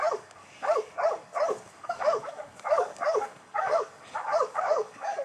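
K9 training dog barking repeatedly, about two to three barks a second, often in quick pairs.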